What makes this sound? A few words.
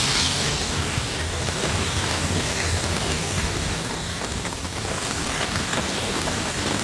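rain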